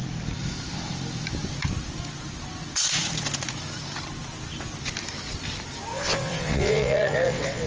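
A single sharp gunshot about three seconds in. Voices are heard near the end.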